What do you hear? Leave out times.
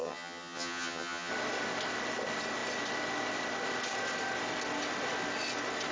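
A few light clicks and taps of a tin can and a small glue tube being handled against a tile countertop.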